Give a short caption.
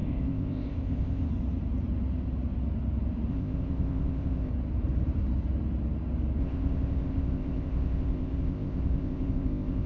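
Car driving in city traffic: steady low road and engine rumble.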